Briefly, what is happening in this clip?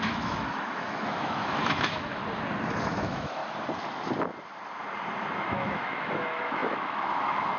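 Storm-force wind gusting across the microphone: a steady rushing noise with a low rumble that swells and drops out several times.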